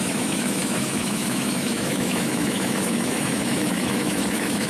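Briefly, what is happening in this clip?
Pan of tilapia paksiw broth at a rolling boil: steady, dense bubbling, joined by a constant high hiss.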